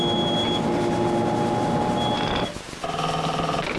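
Steady electrical equipment hum with a high beep tone switching on and off. After a break about two and a half seconds in, a telephone bell rings for about a second near the end.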